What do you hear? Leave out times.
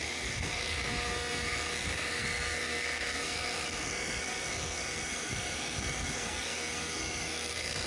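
Corded electric hair clippers buzzing steadily as they cut through hair.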